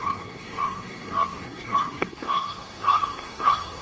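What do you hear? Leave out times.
White-breasted waterhen calling.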